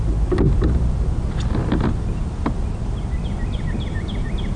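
A few knocks and taps on the kayak, the loudest about half a second in, then two more around two seconds in, over a steady low wind rumble on the microphone. Near the end there is a short run of four quick high chirps.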